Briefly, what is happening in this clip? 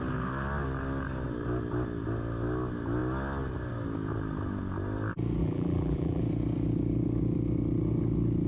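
Single-cylinder four-stroke ATV engine running under a rider's throttle, its pitch rising and falling as the quad is ridden along a trail.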